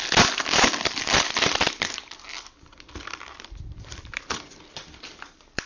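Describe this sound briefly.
Plastic bags and cellophane-wrapped trading-card packs crinkling as they are handled, in several bursts with quieter stretches between.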